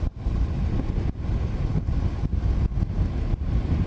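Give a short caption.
Steady wind buffeting on the camera microphone of a moving Honda CBR250R motorcycle, with the bike's engine running at a steady cruise underneath.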